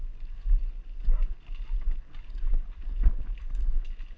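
Footsteps through wet marsh grass and reeds, the stems brushing against each other, with irregular low thumps as the camera jolts at each step.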